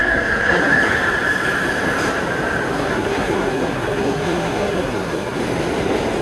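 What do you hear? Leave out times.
R33 subway train running along the track, a steady rumble of wheels and motors.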